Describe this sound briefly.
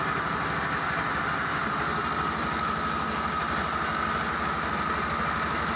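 Engine-driven mobile rice huller running steadily while milling paddy, the engine and belt-driven milling machine giving a continuous drone with a steady high whine.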